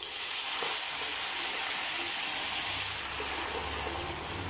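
Green leaf juice poured into a hot pan of oil with tempered onions and chillies, hissing loudly as it hits the oil. The hiss starts suddenly and eases after about three seconds.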